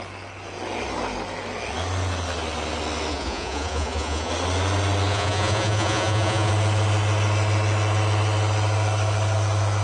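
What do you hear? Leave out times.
Electric buffer (polishing machine) running with a pad against a boat's surface.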